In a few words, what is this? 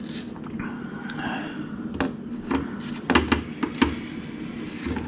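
gasket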